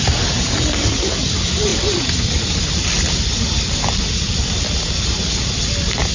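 Sulcata tortoise feeding on leaves: faint rustling and a few soft clicks of its bites, over a low steady background rumble.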